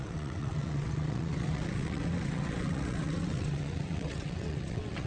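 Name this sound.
vehicle engine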